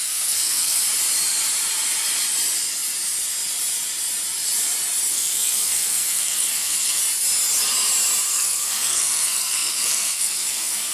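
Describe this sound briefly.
Hypertherm HT2000 plasma torch on a CNC table cutting 1/2-inch mild steel with oxygen plasma. After a steady hum.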